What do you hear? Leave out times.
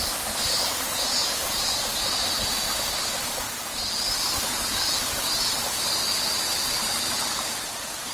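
Small mountain stream flowing over rocks, a steady rush of water, with a high pulsing buzz running through it.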